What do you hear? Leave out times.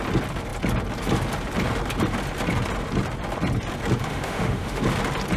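Heavy rain striking a car's roof and windows in a dense, irregular patter of drops.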